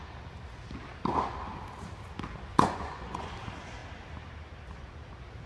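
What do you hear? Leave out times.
Tennis balls being hit with a racket and bouncing on a hard indoor court: sharp pops, each trailed by a short echo off the hall.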